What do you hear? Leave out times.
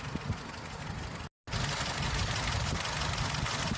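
Freshly rebuilt BMW E46 engine idling steadily on its first run.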